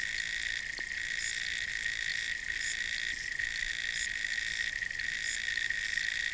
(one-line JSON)
{"title": "underwater density, Leliūnų sen., Lithuania", "date": "2016-09-05 11:40:00", "description": "autumnal underwater sounds", "latitude": "55.43", "longitude": "25.51", "timezone": "Europe/Vilnius"}